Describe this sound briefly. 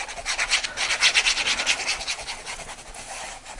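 Paper rubbing and scratching: a glue bottle's applicator tip dragging across cardstock, and a hand pressing and smoothing the paper down.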